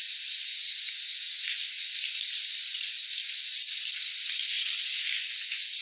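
Footsteps swishing and crackling through tall grass on a trail, scattered at first, then denser and louder from about four seconds in as the walker passes close. A steady high thin drone runs underneath.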